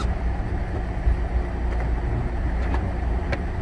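Car driving: a steady low rumble of engine and road noise, with a few faint ticks.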